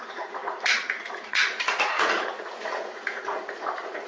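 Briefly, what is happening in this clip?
Hydrogen from caustic soda reacting with aluminium foil in water, bubbling steadily through soapy water into foam, with several sharp clicks along the way.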